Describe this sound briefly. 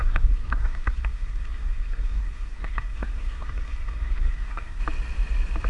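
Low rumble of wind on the microphone of a camera riding on a moving snowmobile, with many short, light clicks and ticks scattered through.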